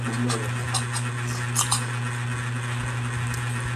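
Metal fork and spoon tapping and scraping on a plate of noodles, with a close pair of sharp clicks near the middle, over close-up eating noises and a steady low hum.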